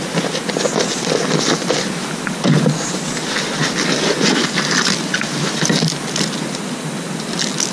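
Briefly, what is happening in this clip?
Scattered clicks, light rustling and a few sharp knocks as a landing net and a pair of fishing pliers are handled in a kayak.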